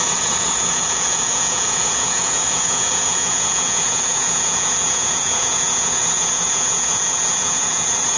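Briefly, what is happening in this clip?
Colchester Student lathe taking a heavy roughing cut in hardened 17-4 PH (H1025) stainless steel with a carbide TCMT insert at 1000 rpm, 1.5 mm depth of cut. The sound comes in as the tool enters the cut and runs steadily, with a high-pitched whine over it.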